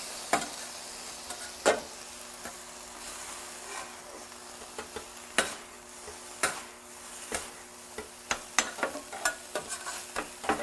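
Chopped chicken in barbecue sauce sizzling on a Vevor 22-inch flattop griddle while two metal spatulas turn and scrape it. The blades clack sharply against the steel plate now and then, more often in the last few seconds.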